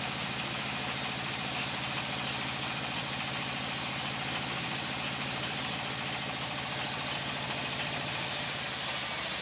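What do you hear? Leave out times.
Sawmill band saw running steadily while its blade cuts a large log lengthwise, a high whine coming and going several times as the log is fed through.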